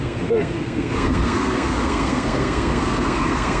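Steady city street traffic noise, with a brief voice fragment about half a second in.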